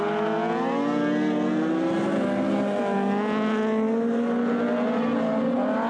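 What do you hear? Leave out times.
Rallycross race car engines at full throttle, the pitch climbing and dropping again and again as the drivers change gear, with some tyre squeal.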